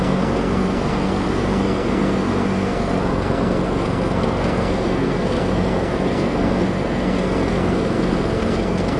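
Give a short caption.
Engine of a TroyBilt riding lawn mower running steadily as the mower drives across the lawn, an even, unbroken hum.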